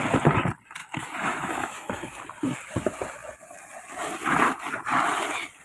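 Hands scooping a crumbly mix of soil and crushed dry leaves into plastic bags, the plastic rustling and the dry leaves crackling in several bursts, with small gritty scrapes between them.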